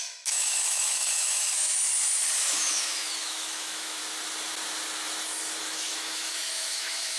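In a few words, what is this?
hammer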